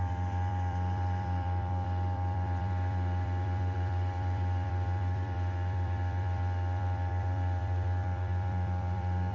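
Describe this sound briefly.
Boat engine running at a steady speed, a loud, even drone with no change in pitch.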